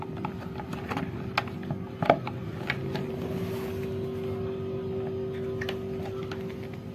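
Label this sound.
blender housing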